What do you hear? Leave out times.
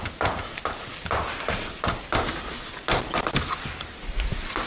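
Chalk writing on a chalkboard.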